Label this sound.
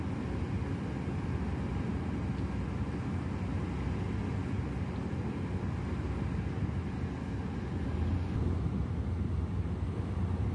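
boat engine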